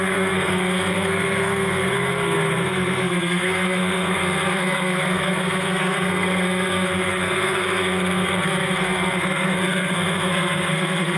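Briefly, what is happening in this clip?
A DJI Phantom quadcopter's four electric motors and propellers running in flight, heard close up from the drone's own camera.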